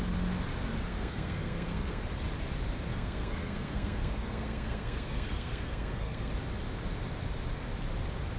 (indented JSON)
{
  "title": "和安公園, Da’an Dist., Taipei City - in the Park",
  "date": "2015-07-30 16:21:00",
  "description": "in the Park, Raindrop, After the thunderstorm",
  "latitude": "25.03",
  "longitude": "121.54",
  "altitude": "17",
  "timezone": "Asia/Taipei"
}